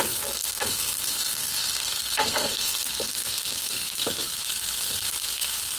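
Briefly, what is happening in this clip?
Breakfast sausage links sizzling in a nonstick frying pan, a steady hiss.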